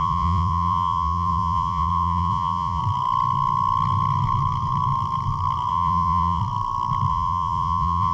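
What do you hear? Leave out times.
Shortwave radio picking up electrical interference from a household appliance's DC motor: low radio noise.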